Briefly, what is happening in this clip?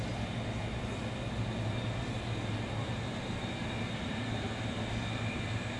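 Steady low machine hum of refrigerated display cases and their fans.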